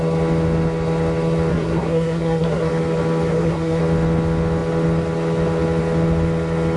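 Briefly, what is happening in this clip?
Boat motor running at a steady pitch.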